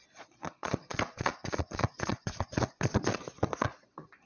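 Tarot cards being shuffled in the hands: a quick, even run of card clicks, about six a second, that stops about four seconds in, followed by a few faint ticks as a card is laid down.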